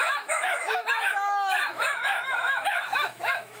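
A rooster crowing once, about one and a half seconds in, over a busy mix of voices and small dogs yapping.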